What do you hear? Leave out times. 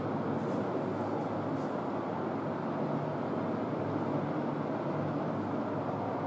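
Steady mechanical background rumble with a constant low hum, unchanging throughout.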